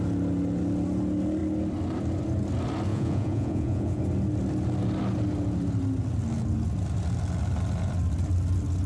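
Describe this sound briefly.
Mega mud truck's engine held hard in the throttle as it pushes through deep mud. The revs climb and drop back several times.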